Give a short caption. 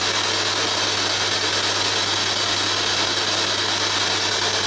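Ghost box (spirit box) radio sweeping through stations, giving out a continuous rush of radio static over a steady low hum.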